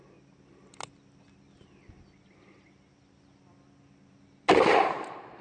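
A single loud shot from a Taurus 415 revolver in .41 Magnum with a 2-inch Magnaported barrel, after about four and a half seconds of waiting. The crack rings out and dies away over about a second.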